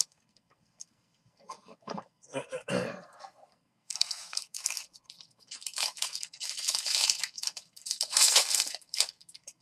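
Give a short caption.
Foil wrappers of Topps baseball card packs being torn open and crumpled, in repeated bursts of crinkling and tearing separated by short pauses.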